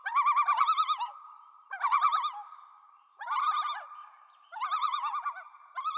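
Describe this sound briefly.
A bird calling over and over.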